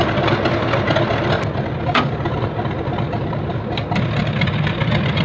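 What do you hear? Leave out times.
An engine running steadily at idle.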